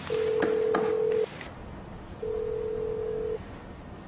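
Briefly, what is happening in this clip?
Telephone ringback tone heard through a landline handset.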